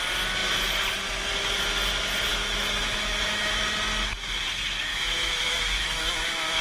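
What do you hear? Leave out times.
Rotax two-stroke kart engine at racing speed, its revs climbing steadily under full throttle.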